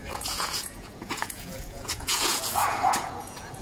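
Table-tennis ball clicking off bats and a concrete table in a quick rally. A louder short call breaks in about two and a half seconds in.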